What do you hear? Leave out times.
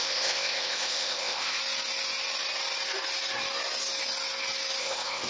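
Canister vacuum cleaner running steadily, with a constant whine over its rushing noise.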